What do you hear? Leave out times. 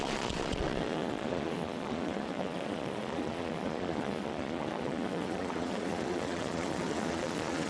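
Small mountain stream rushing steadily over rocks and through riffles.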